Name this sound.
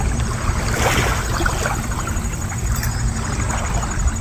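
insect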